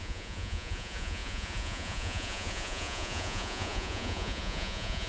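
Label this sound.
tractor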